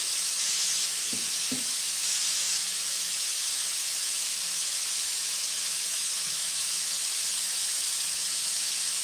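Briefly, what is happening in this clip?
Chopped dill and onion sizzling steadily as they fry in oil in a metal kadai.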